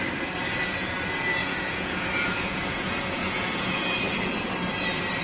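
Double-stack intermodal well cars rolling past: a steady rush of steel wheels on rail, with faint high squealing tones drifting in and out.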